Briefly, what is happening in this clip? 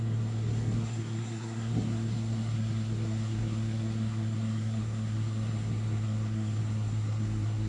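Chevrolet Malibu engine idling steadily on a test run after a starter replacement.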